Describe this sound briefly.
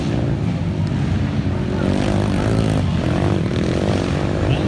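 Grasstrack racing motorcycles running hard, their engine pitch rising and falling as they accelerate and pass.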